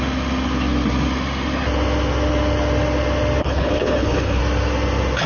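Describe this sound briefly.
Komatsu PC130 crawler excavator working in mud: its diesel engine runs steadily, its pitch shifting now and then as the arm and bucket move. A few sharp knocks come from the bucket.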